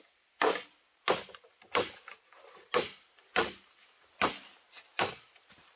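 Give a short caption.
Repeated chopping of wood with a bladed tool.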